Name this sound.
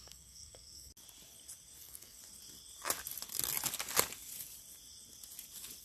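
leaf rustling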